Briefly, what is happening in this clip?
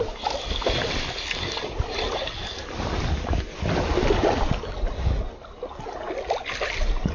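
Stream water sloshing and splashing in irregular surges.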